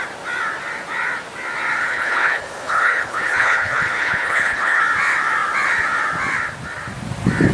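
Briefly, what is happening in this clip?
Crows cawing, a long run of short calls one after another.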